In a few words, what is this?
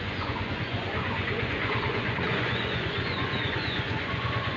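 birds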